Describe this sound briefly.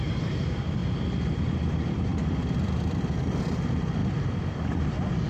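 Parade vehicles, a pickup towing a boat trailer among them, creeping past at walking pace.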